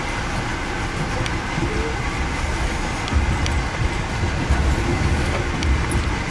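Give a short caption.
Amtrak passenger train running, heard from inside the coach.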